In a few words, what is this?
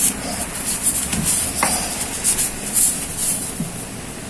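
yarn and needle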